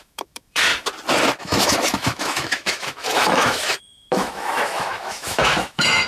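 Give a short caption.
Unpacking a cardboard box of CNC router parts: irregular scraping and rubbing of cardboard and foam packing, with thunks as parts are lifted out and set down.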